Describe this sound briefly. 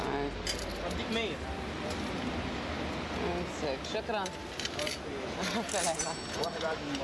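People talking, with a steady hubbub of a station hall behind them and a few light clinks and clicks scattered through.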